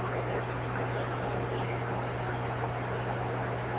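Steady low hum and hiss of a poor-quality microphone's background noise, with a faint high-pitched chirp repeating about three times a second.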